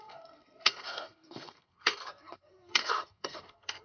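Metal spoon clanking and scraping against a steel kadai while thick bhaji is stirred, about five sharp clanks with a brief ring, the loudest about a second in and again near three seconds.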